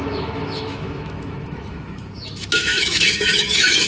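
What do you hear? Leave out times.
Metal spatula scraping and clinking against a steel wok, with light frying of oil.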